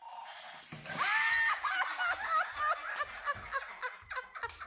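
A sudden high-pitched startled shriek about half a second in as the toy bulldog snaps at the hand taking its food, breaking into loud laughter from the woman and others.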